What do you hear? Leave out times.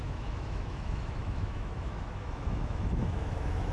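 Steady road traffic noise from moving along a busy city street, with cars and motorbikes running close by and a heavy low rumble.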